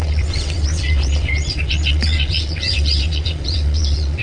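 Small birds chirping: a steady run of short, arched high notes, several a second, over a steady low background rumble.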